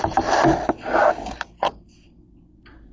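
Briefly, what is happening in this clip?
Handling noise as the camera is picked up and moved.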